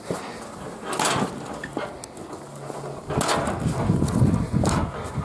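Homemade spring-loaded lever log splitter chopping birch logs: four sharp wooden knocks as the weighted blade strikes and splits the wood, the loudest near the end, with rustling of logs being handled in between.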